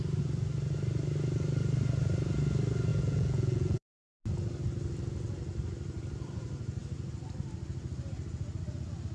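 A steady low motor hum, like an engine idling, that cuts out completely for about half a second midway and comes back a little quieter.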